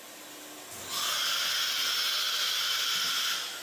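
CNC router with an automatic tool changer: a loud, high-pitched hissing whine starts about a second in and fades after about two and a half seconds, as the machine shuts down and takes the tool out of the spindle.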